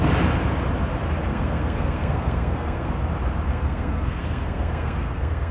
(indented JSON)
{
  "title": "Kiehlufer, Neukölln, Berlin - under bridge",
  "date": "2012-03-15 11:05:00",
  "description": "under the bridge at Kiehlufer, Berlin. sound of cars, trains, birds and the nearby scrapeyard.\n(geek note: SD702, audio technica BP4025)",
  "latitude": "52.48",
  "longitude": "13.46",
  "altitude": "31",
  "timezone": "Europe/Berlin"
}